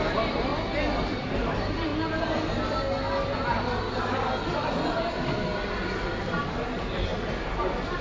mercado de ceuta, binaural recording listen with headphones!
mercado de ceuta, market in ceuta, centro, cente, binaural recording, comercio, carniceria, cafe, patio, paseo
Ceuta, Spain, 15 July, 15:33